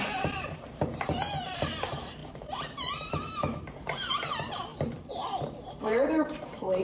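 Indistinct voices of young women talking and murmuring, with a few short, light clicks and knocks in between.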